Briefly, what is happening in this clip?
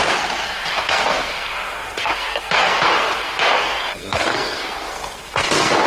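A rapid series of shotgun shots, about ten in all, each loud bang trailing off in an echo through the woods.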